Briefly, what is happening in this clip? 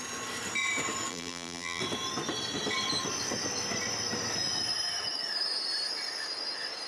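Amtrak California bilevel passenger train arriving.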